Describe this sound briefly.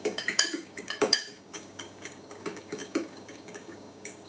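A metal fork beating egg and grated cheese in a glass bowl, clinking and scraping against the glass.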